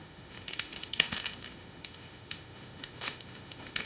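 Packaging crinkling and crackling as it is handled, in short irregular bursts, thickest about a second in and again a little after three seconds.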